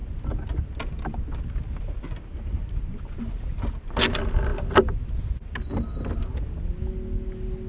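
Wind rumbling on the microphone at the bow of a bass boat, with clicks and a loud rattle of gear being handled about halfway through. About a second before the end a steady electric hum starts, from the bow-mounted trolling motor.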